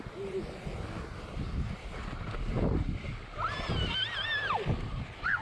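Wind buffeting the microphone over the rumble of a fat-tire mountain bike's knobby tyre rolling through snow while towing a sled. About two-thirds of the way in a child gives a high, wavering squeal lasting about a second, with a brief shorter one near the end.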